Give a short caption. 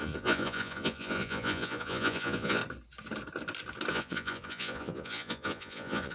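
Socket ratchet wrench clicking rapidly as a 10 mm bolt is backed out.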